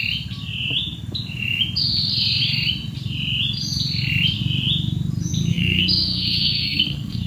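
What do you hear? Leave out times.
A bird calling over and over in quick, high chirping phrases, with a steady low rumble underneath.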